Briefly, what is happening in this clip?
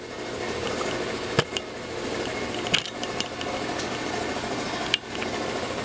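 Lapidary slab saw running steadily, its electric motor and diamond blade humming through a cut.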